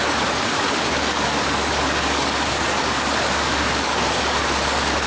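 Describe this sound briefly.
Rushing water of a stream cascading over rocks, a steady noise.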